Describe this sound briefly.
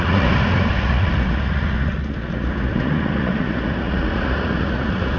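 Churning surf heard through a submerged action camera tumbling in the waves: a loud, muffled rushing of water that surges and dips.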